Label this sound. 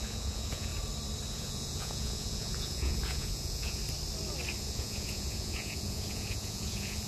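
insects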